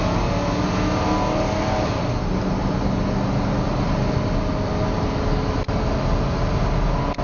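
2000 Ford F350 dually's engine at full throttle, heard from inside the cab, pulling the truck up to about 50 mph. About two and a half seconds in, the automatic transmission upshifts and the engine note drops, then climbs again.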